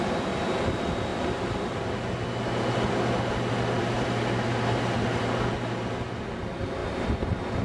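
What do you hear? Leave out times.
Honda Goldwing motorcycle engine running at road speed, its low tone shifting pitch a few times, with wind rushing over the microphone.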